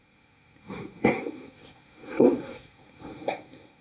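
A few light knocks and clicks from handling metal engine parts on a workbench, the two loudest a little over a second apart.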